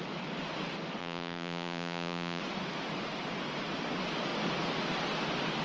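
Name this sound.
background noise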